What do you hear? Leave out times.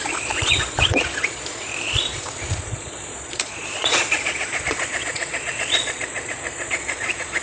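Birds calling in the open.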